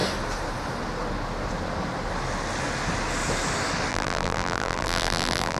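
Danish Y-type (Ym/Ys) diesel railcar running slowly into a station, a steady engine and wheel noise on the rails. Short hissing bursts come about three times.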